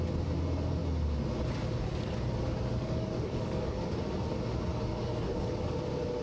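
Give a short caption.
Cabin sound of a 2003 New Flyer D40LF transit bus under way, with its Cummins ISL diesel and Voith D864.3E automatic transmission.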